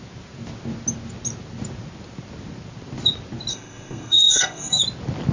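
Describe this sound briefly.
Marker tip squeaking against the glass of a lightboard while writing: scattered short, high squeaks, faint overall.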